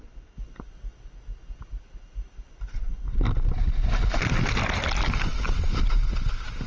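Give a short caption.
Water skis towed by a ski-park cable.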